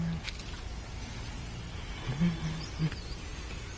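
A person humming a few short, low, level notes. Small birds chirp faintly in the background, and a low rumble runs underneath.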